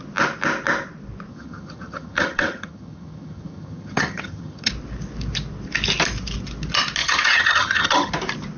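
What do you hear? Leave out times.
Clear slime being squished and stretched by hand, giving irregular sticky pops and crackles.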